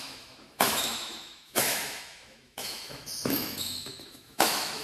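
Badminton rackets striking a shuttlecock in a doubles rally: five sharp smacks roughly a second apart, each echoing in a large hall.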